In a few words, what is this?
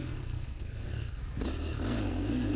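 dirt bike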